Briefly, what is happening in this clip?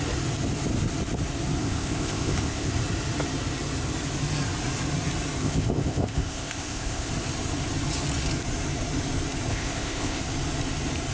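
2006 Ford F-150's 4.6-litre gasoline V8 running steadily, heard from inside the cab.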